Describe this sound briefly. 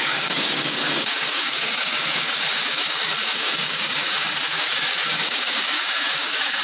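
Large horizontal band sawmill cutting through a huge log: a steady, high hissing whine of the blade running through the wood.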